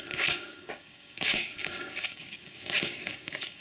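Stiff trading cards being flicked off a hand-held stack one at a time: three sharp card snaps about a second or so apart, with faint rustling of card edges between them.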